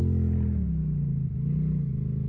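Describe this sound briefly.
Jeep Wrangler engine revving as it crawls down a steep rock descent.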